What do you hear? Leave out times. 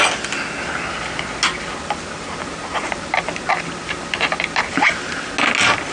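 Thin plastic pry tools clicking and scraping against a smartphone's battery and frame as the glued-in battery is prised up off its adhesive. Scattered light clicks.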